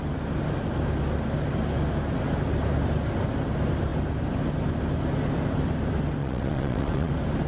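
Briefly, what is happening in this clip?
Steady loud drone of a fast passenger water bus's engines mixed with the rush and churn of its heavy bow wave at speed, with a faint steady high whine over the low rumble.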